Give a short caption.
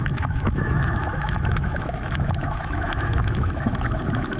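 Muffled underwater noise picked up by a camera in a waterproof housing.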